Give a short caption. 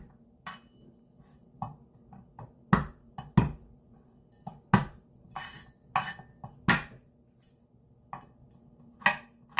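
Kitchen knife mincing garlic cloves on a bamboo cutting board.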